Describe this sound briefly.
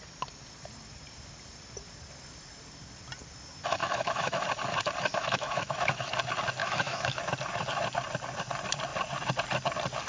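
Raw chicken being handled and rubbed with wet chili paste over a clay mortar, with scattered soft wet clicks and squelches, against a steady high drone of forest insects.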